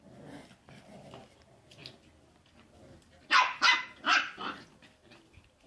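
Puppies play-fighting: low growling at first, then four sharp, high barks in quick succession about three and a half seconds in.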